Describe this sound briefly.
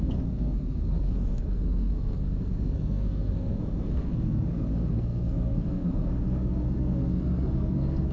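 Engine and road rumble heard from inside a moving road vehicle, the engine note rising and falling as it speeds up and slows in traffic.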